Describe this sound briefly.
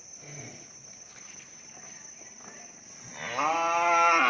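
Cattle mooing.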